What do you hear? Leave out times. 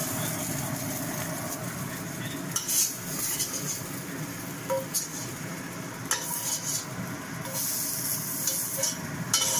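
Shredded potato sizzling in a hot wok while a metal spatula scrapes and scoops it out onto a plate, with scattered clicks of the spatula against the wok and plate.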